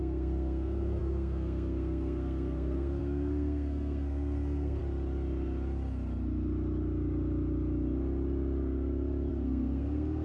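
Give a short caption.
Off-road vehicle engine running on a trail under changing throttle, its pitch rising and falling.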